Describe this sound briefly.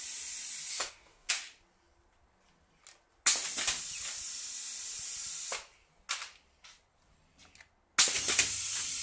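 Tray denester's pneumatic system cycling.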